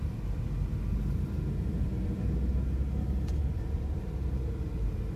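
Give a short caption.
Steady low rumble of a car's engine and tyres, heard from inside the cabin while it drives slowly.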